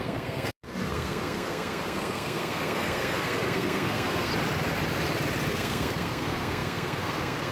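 Street traffic: a steady hum of vehicle engines and road noise, broken by a brief dropout about half a second in.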